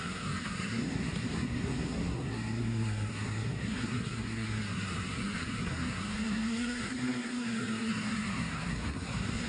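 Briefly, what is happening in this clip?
FPV multirotor drone's electric motors and propellers, picked up by its onboard camera: a loud, steady buzz whose pitch rises and falls as the throttle changes.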